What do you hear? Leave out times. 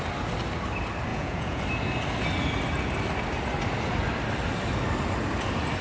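Electric bumper cars running on the rink floor.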